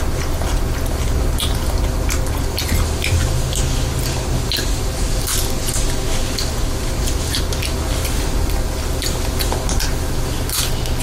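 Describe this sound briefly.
A child chewing crisp raw lettuce, herbs and cucumber, with many small scattered crunching and mouth clicks over a faint steady low hum.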